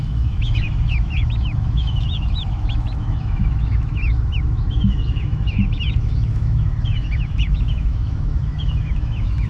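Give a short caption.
A group of domestic ducklings peeping constantly, with many short, high calls overlapping one another, over a steady low rumble.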